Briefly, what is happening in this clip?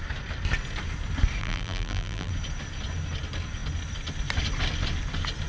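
Miniature steam locomotive running along its track: a steady low rumble of wheels and motion.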